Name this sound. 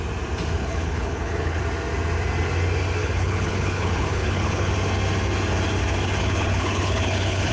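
truck engine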